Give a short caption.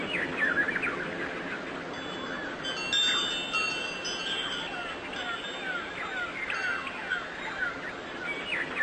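Birds chirping: many short, quick calls overlap.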